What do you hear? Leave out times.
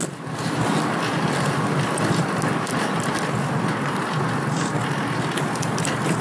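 Steady rushing noise of a fixed-gear bicycle being ridden, tyres on the road and air rushing past, with scattered small clicks.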